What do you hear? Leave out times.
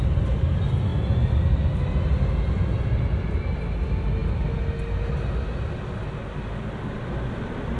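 Street traffic ambience.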